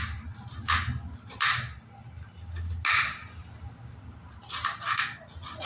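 Kitchen knife cutting spring onions on a plastic chopping board: a few separate sharp knocks at uneven intervals, with a short cluster about four and a half seconds in.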